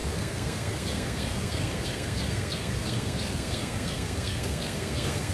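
A bird calling a fast, even series of about fourteen short high notes, each dropping in pitch, about three a second; it starts about a second in and stops near the end. Under it runs a steady outdoor hiss and low rumble.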